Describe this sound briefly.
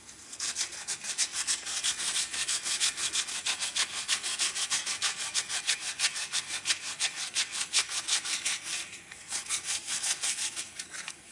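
Fast, even back-and-forth scrubbing strokes, in three long bouts with quieter pauses between them: a surface under the truck being rubbed clean by hand.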